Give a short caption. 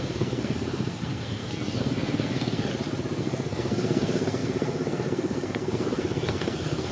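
A steady, low pulsing hum of an engine running in the background.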